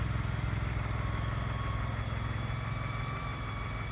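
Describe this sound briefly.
Engine of a tracked shed-moving machine running steadily as it pushes a large portable shed.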